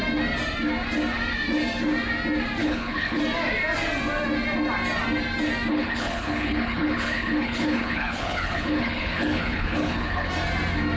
Lingjiao Rd., Su'ao Township - Funeral
Funeral, Hot weather, Traffic Sound, Birdsong sound, Small village
28 July, ~18:00